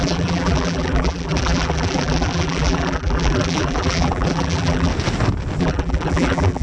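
Strong wind buffeting the microphone on the deck of a two-masted schooner under sail, gusting unevenly, with water rushing and breaking along the heeled hull.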